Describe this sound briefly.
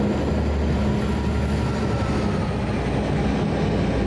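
Class 57 diesel locomotive with its EMD engine drone passing close by.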